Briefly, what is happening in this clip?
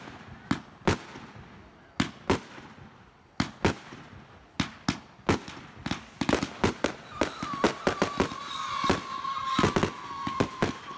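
Consumer aerial fireworks firing.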